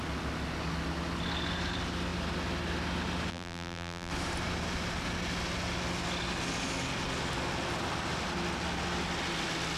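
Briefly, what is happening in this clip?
Engine of a 70-ton lattice-boom crane running steadily as the boom swings the empty lifting cradle away.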